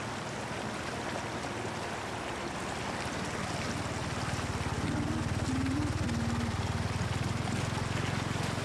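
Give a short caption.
Shallow water running and trickling over stones.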